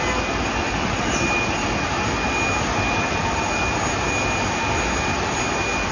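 Steady low rumble of city street ambience, with a faint thin high tone coming and going.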